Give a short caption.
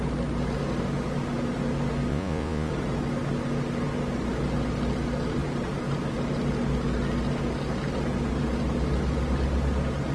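Steady low background hum with a faint even hiss, unchanging throughout, with no distinct events.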